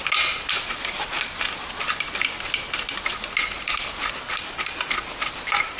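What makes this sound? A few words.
metal parts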